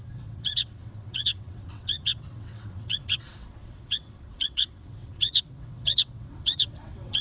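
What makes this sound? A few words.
bulbul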